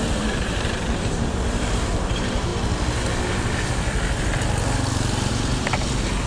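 Motor scooter engine running at low speed, with a steady low rumble of wind and road noise on the bike-mounted microphone, as the scooter slows and stops in street traffic.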